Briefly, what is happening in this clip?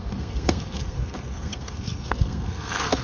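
Close rustling of leafy plants with a few sharp snaps, as garlic mustard stems are picked by hand, over a low rumble on the microphone.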